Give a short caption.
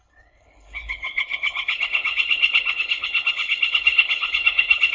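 Northern flicker giving its long call.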